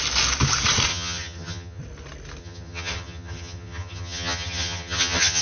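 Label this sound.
plastic wrap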